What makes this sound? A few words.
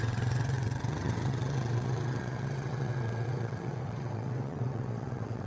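ATV engine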